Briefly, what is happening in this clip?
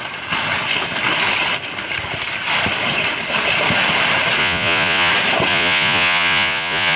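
Rain falling steadily in the forest, a hiss of many drops with small patters.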